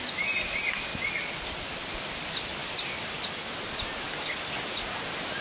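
Outdoor insect chorus: a steady high-pitched drone with short high chirps repeating about once or twice a second. There is a single sharp click about a second in.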